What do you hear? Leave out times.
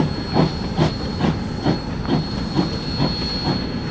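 Rio Grande Southern #20, a narrow-gauge 4-6-0 steam locomotive, working a freight train.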